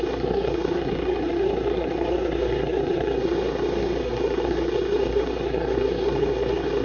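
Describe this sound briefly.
Air compressor running with a steady, unchanging drone.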